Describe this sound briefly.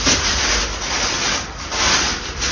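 Packaging rustling and crinkling in irregular bursts as a gift parcel is unwrapped by hand.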